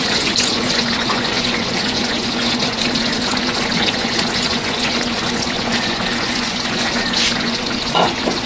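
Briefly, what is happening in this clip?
Pot of chicken feet kaldereta simmering, a steady sizzle with small crackles and pops over a low steady hum.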